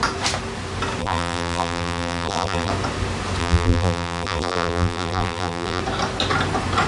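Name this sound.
metal tools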